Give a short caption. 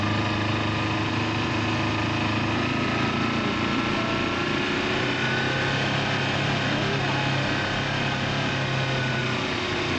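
Motorcycle engine running steadily under a constant rushing noise.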